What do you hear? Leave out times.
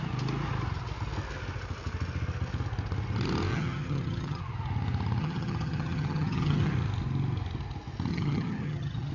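Quad bike engine running and revving as it is ridden, its pitch rising and falling several times.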